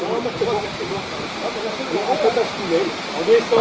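Several people talking indistinctly in the background over a steady rushing noise.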